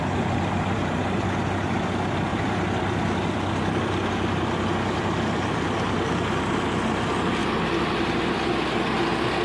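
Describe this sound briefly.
Massey Ferguson 7250 DI tractor's diesel engine running steadily while driving a PTO trencher whose digging chain cuts through soil.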